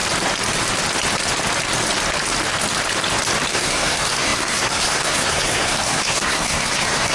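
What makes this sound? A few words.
rain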